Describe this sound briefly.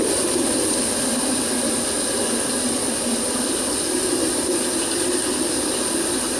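Steady, even hiss of background noise.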